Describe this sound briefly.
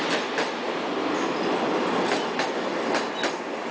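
Passenger coaches rolling past close by, with scattered clicks of the wheels over rail joints.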